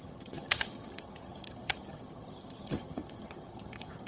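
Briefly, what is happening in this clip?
Wood fire in a fire bowl crackling.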